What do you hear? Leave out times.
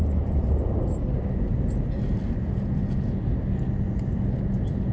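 Steady low rumble of a Shinkansen bullet train running, heard from inside the passenger car.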